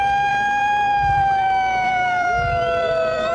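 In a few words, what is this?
megaphone siren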